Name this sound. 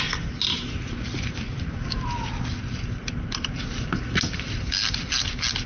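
ratchet wrench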